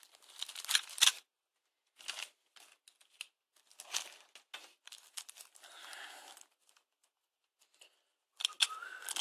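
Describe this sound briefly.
Clear plastic packaging crinkling and rustling as it is handled and pulled open.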